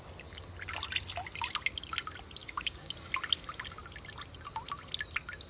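Water splashing and pouring off a cupped hand lifted out of a shallow pond about half a second in, then dripping back into the water in many small plinks.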